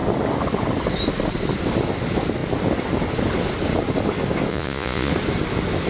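Steady roar of a fast-flowing, flooded river, with wind buffeting the microphone.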